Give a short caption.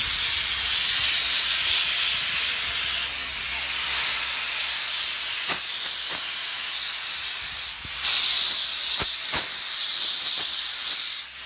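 Steam locomotive Robert Dollar #3 venting steam from its open cylinder cocks as it rolls slowly along, a loud hiss that comes in long blasts with a few brief breaks.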